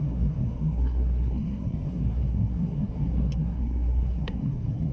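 A fishing boat's engine running, a steady low drone with a couple of faint clicks from gear about three and a half and four and a half seconds in.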